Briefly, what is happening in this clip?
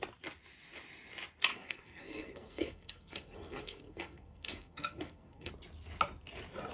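Close-miked eating sounds: chewing, lip smacks and fingers working rice on plates, making a dense run of small, irregular clicks and squishes as pork feet and rice are eaten by hand.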